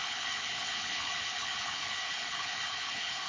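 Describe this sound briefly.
The iOptron SmartEQ Pro equatorial mount's drive motors slewing the camera toward a target: a steady, high-pitched motor whir with a few fixed tones, a little noisy while it moves.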